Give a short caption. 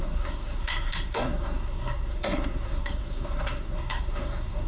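Irregular metallic clicks, taps and knocks of hand tools and small metal parts being handled while wiring on a riding lawn tractor is worked on.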